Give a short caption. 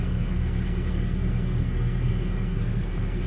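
Vehicle engine idling steadily, heard from inside the cab as it runs after a cold start.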